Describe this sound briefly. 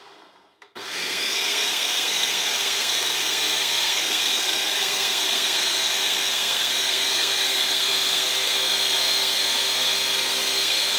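1500-watt Ninja Mega Kitchen System blender motor pulsing a pitcher of raw vegetables and ice in a rapid series of short bursts, each spinning up and dropping back, to get the ingredients going.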